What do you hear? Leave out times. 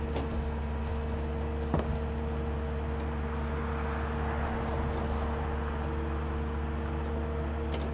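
Caterpillar 310 mini excavator's diesel engine running at a steady speed while the hydraulics swing and lower the bucket, with a rising hiss as the arm moves.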